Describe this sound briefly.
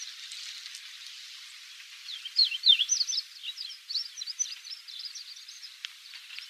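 Chestnut bunting subsong: a rambling twitter of rapid, high, sliding chirps in two bouts.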